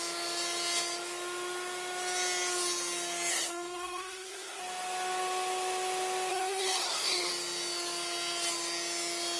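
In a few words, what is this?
jointer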